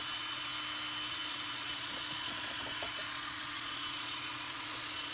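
Cordless drill spinning a mixing rod in a bucket of clay slip, stirring in sand temper, running at a steady speed with an even whine, then stopping abruptly near the end.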